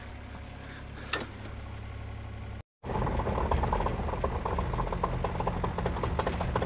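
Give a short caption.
Mini digger's diesel engine running.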